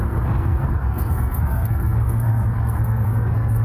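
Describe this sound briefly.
A loud, steady engine drone with a low hum.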